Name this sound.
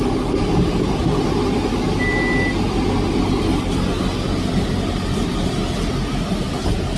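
car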